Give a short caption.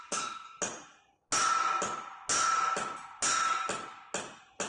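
Hammer striking a steel square-tube frame.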